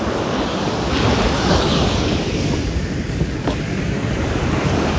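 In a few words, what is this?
ocean waves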